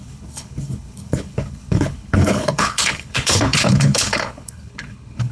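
Plastic containers and objects being handled and knocked about on a shelf close to the microphone. A quick run of knocks, taps and clatter starts about one and a half seconds in and lasts about three seconds, with a few scattered taps after.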